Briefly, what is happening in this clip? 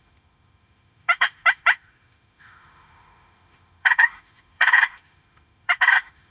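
Turkey calling.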